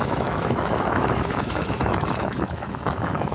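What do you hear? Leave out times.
Wind buffeting the microphone on a moving motorcycle, with the motorcycle's engine running underneath as a steady rumble.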